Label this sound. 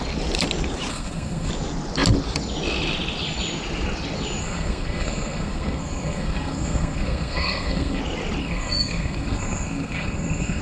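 fishing reel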